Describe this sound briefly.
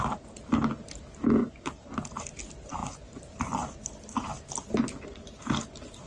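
Close-miked chewing of soft, crumbly chalk: irregular crunches as it is bitten and ground between the teeth, with a few louder bites.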